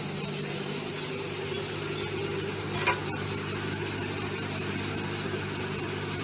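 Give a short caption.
Caterpillar 301.8 mini excavator's small diesel engine running steadily.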